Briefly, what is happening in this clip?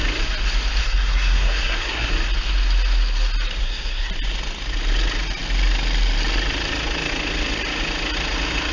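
Kart engine at racing speed, heard on board, rising and falling in pitch as the throttle opens and closes through the corners, over a heavy low rumble.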